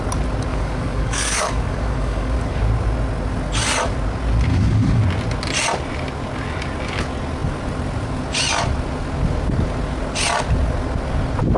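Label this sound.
zipping sound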